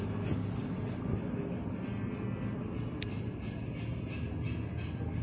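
Steady low room hum with faint, short scratches of a pen drawing a line on paper pattern, and one light tick near the end.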